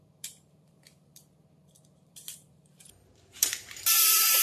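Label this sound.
welder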